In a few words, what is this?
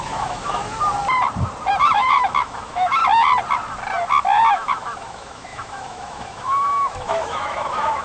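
common crane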